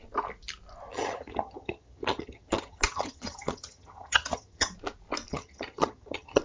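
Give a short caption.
Close-miked chewing and wet mouth sounds of someone eating creamy shrimp spaghetti: many small irregular clicks and smacks.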